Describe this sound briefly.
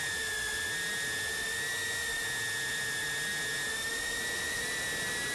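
Quadcopter drone's propellers whining steadily and loudly, close to the drone's own microphone, the pitch wavering slightly as it holds and moves.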